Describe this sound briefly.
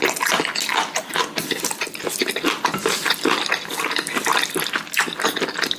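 Close-miked eating: noodles slurped in a few loud bursts.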